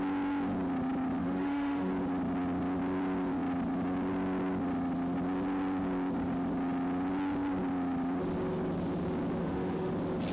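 Race car engines running at a steady, held pitch, dropping to a lower steady note about eight seconds in. A short burst of hiss comes near the end.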